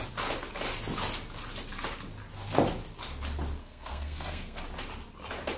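A man chewing a Carolina Reaper chilli and breathing hard through his mouth against the burn, a run of short, faint wet mouth sounds and breaths, with one louder sharp sound about two and a half seconds in.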